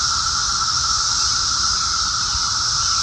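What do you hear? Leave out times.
Chorus of Brood X periodical cicadas: a steady, unbroken drone from many insects at once, with a hissing edge above it.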